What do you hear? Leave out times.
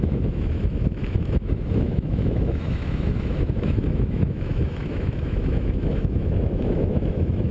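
Wind rushing over the camera's microphone while skiing downhill at speed, a steady low rumble, with a fainter hiss of the skis sliding over packed snow.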